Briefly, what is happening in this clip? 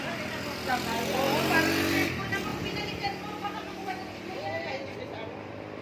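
Road traffic: several vehicles pass one after another, each engine sound swelling and fading.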